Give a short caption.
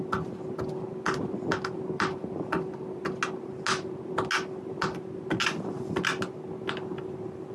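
Small kitchen knife slicing a turkey sausage into rounds on a plastic cutting board.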